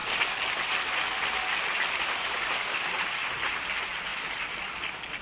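Audience applauding: a dense, steady clatter of many hands clapping that starts suddenly and slowly dies down near the end.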